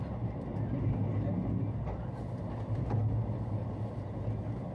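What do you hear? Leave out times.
Mugunghwa-ho passenger train running on the rails, heard from inside the coach: a steady low hum with occasional clicks of the wheels over the track.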